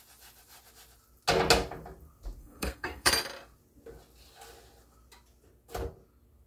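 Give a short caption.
Kitchen handling noises.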